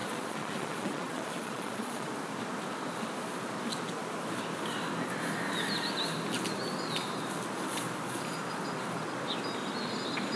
Horse, Santorini, Grecja - (57) BI Horse - close encounter
Binaural recording of a horse, that was so daredevil, he eventually defeated phonographer and I had to move few steps back.
ZoomH2n, Roland CS-10EM
18 November 2016, 11:05